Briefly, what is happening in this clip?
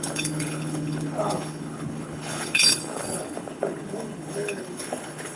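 Metal rope-rescue hardware (carabiners and rigging) clinking faintly a few times.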